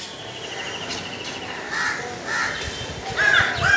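Crows cawing outdoors: a run of short, harsh caws that begins about halfway through and grows louder near the end.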